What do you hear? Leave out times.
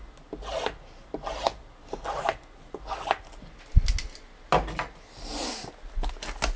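Cardboard trading-card hobby boxes being handled and slid against one another: a run of short scraping rubs.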